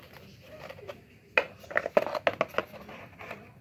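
Plastic motorcycle fairing panel being handled and pushed into place against the bike: a quick run of sharp clicks and scrapes of plastic, starting about one and a half seconds in and lasting just over a second.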